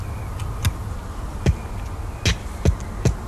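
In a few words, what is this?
handheld object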